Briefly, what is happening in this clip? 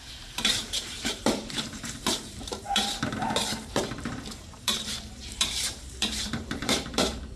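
Metal spatula scraping and knocking against a stainless steel wok as a potato and sardine filling is stirred and fried, over a light sizzle.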